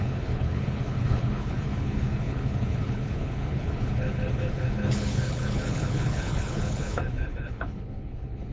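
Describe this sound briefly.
Hong Kong MTR M-Train car braking to a stop at a station.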